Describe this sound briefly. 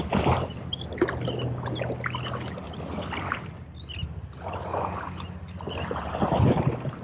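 Shallow sea water sloshing and splashing in irregular surges around a wading angler's legs.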